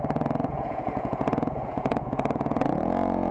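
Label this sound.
motorcycle engine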